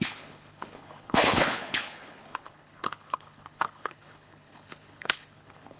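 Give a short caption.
Rifle gunfire: a dozen or so irregular shots at varying loudness.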